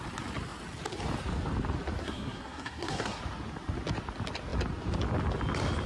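Wind buffeting the microphone over a low vehicle and road rumble while moving along a street, with scattered sharp cracks.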